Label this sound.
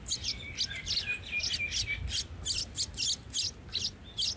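bird chicks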